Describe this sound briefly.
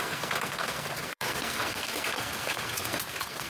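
Stone pestle pounding ingredients in a stone mortar: a long run of quick, sharp knocks.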